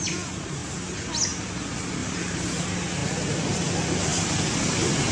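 Steady outdoor background hum like distant traffic, with two brief high squeaks in the first second and a half.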